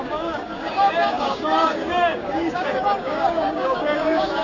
Athens. Protesters in front of the parliament - 05.05.2010